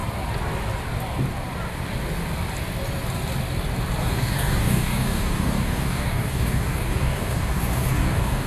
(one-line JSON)
{"title": "New Taipei City, Taiwan - SoundWalk, Traditional markets", "date": "2012-11-09 11:38:00", "latitude": "25.06", "longitude": "121.50", "altitude": "17", "timezone": "Asia/Taipei"}